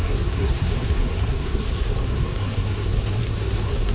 Courcelles, Belgique - Worrisome power station
Worrisome sound of a power station. Surprise at 2:40 mn, and apocalypse beginning at 3:43 mn !
Courcelles, Belgium, 3 June 2018, ~14:00